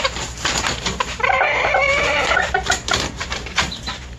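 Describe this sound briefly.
Serama bantam chickens clucking, with scattered clicks and rustles.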